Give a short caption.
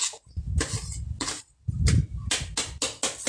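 A spoon scraping and knocking thick cake batter out of a mixing bowl into a baking pan.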